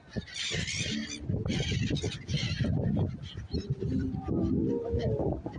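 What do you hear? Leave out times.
Gulls calling as a flock flies over the water.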